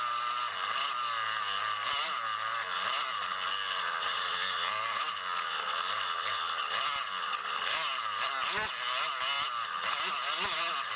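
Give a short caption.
Several dirt bike engines revving up and down at once, their pitches rising and falling constantly and crossing over one another.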